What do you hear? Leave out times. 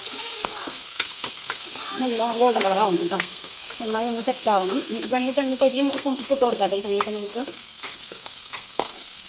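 Small shallots, curry leaves and green chillies sizzling in hot oil in a stainless-steel kadai, stirred with a steel spatula that scrapes and clinks against the pan.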